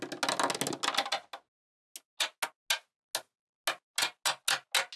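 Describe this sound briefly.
Small magnetic balls clicking and snapping together as sheets and strips of them are pressed onto a slab of balls.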